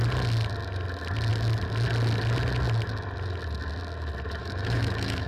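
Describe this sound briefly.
Off-road motorcycle engine pulling along a dirt trail.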